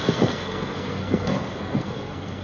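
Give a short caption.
Loaded coke hopper cars of a freight train rolling away on the track.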